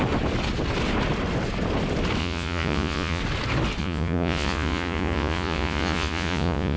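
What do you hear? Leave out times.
Wind buffeting the camera microphone and tyres rumbling over a rough dirt trail as a mountain bike is ridden, with constant knocks and rattles from the bike.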